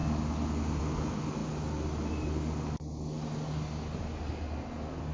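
Steady low mechanical hum over a hiss, like a fan or air-conditioning unit running. It briefly drops out about two and a half seconds in.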